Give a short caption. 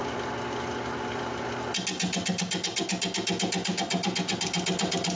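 Wood lathe turning a rough live oak bowl blank while a bowl gouge flattens its bottom. First the lathe's steady hum.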